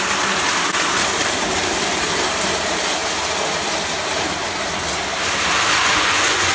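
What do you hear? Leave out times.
Lionel O gauge tinplate trains running on three-rail steel track.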